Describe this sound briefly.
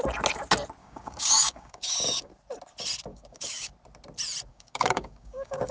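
Cordless drill/driver whining in a few short bursts as it drives screws snug into an RC truck's chassis, amid small clicks and knocks from handling parts and tools.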